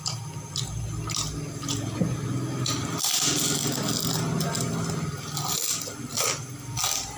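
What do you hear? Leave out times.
Close-up eating sounds of a person biting into a crispy kerupuk cracker.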